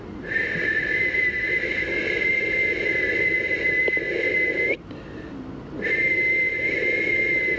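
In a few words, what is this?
whistling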